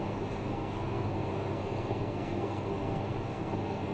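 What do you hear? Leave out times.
Tractor engine running steadily under load while pulling a ripper through the field, a constant loud drone with no change in speed.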